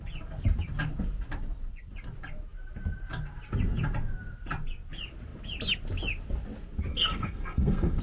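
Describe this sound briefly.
Young chickens peeping and cheeping in quick runs of short, high calls.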